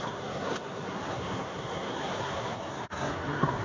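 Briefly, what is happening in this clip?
Mountain beck in spate, steady rushing of water over rocks.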